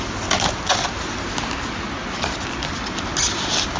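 Cardboard packaging being handled: a sharp tap at the start, then a few light clicks and rustles as the box's inner tray is slid out and the bike computer is lifted from it.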